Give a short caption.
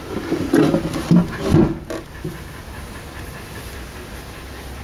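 Ice cubes clattering in a plastic blender jar.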